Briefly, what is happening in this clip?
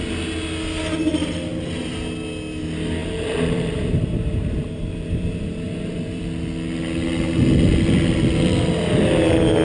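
Align T-Rex 550E electric RC helicopter in flight: a whine from its motor and rotor blades that shifts in pitch and loudness as it manoeuvres.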